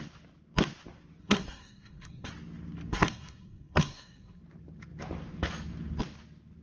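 A string of gunshots fired from a prone position: about seven loud, sharp reports with a few fainter ones between them, mostly about two-thirds of a second apart, with a longer pause between shots near the middle.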